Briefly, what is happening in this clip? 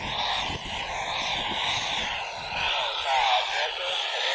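FM receiver static from a Kenwood TH-D72A handheld radio with its squelch open on the SO-50 satellite downlink: a steady hiss.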